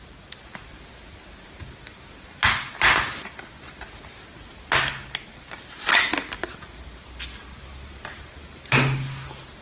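LG G4 smartphone's plastic back cover being prised off by fingernail, its clips letting go in about five sharp snaps spread over several seconds, the loudest about two and a half seconds in.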